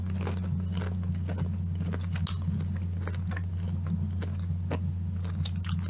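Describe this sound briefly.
A person chewing a battered, deep-fried dill pickle.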